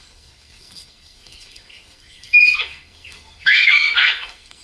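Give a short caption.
Malpua batter frying in hot oil in an iron wok, a faint steady sizzle, with small birds chirping now and then.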